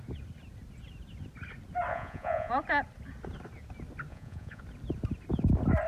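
A flock of young chickens (started pullets) giving many short, high cheeps and clucks as a dog herds them. Several low thumps near the end.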